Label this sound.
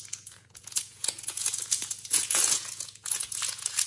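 plastic packaging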